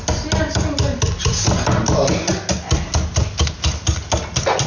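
A utensil beating cake batter by hand in a bowl, knocking against the bowl about four or five times a second in a quick, even rhythm.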